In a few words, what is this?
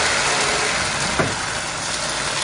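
frying batter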